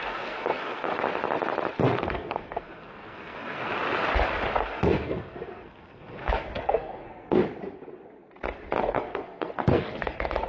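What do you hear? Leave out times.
Fireworks display: multi-shot firework batteries and aerial bursts going off in quick, irregular bangs and pops.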